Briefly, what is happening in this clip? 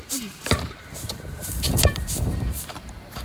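Soccer ball kicked and bouncing off a brick wall: a string of sharp thumps.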